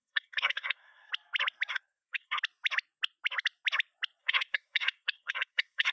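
Recorded common quail (batair) calls, a lure sound for hunting quail at night: short sharp notes repeated rapidly in quick groups of two or three, with a held, even-pitched call for about a second near the start.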